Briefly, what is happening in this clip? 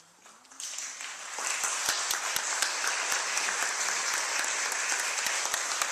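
A congregation applauding.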